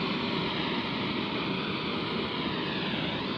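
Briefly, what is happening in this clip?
Butane flame-gun torch on a gas canister: gas hissing.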